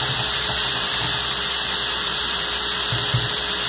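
Chopped onion and garlic sizzling in oil in a nonstick wok as they soften, stirred with a wooden spoon: a steady hiss with a faint steady hum under it, and a soft knock a little past three seconds in.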